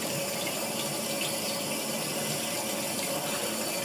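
Emergency eyewash station running: water streaming steadily from the nozzles over a person's face and splashing into the basin.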